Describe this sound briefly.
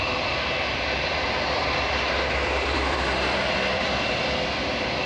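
Airbus A321-231 jet airliner taxiing, its IAE V2500 turbofan engines running at low power with a steady whine over a rushing hum.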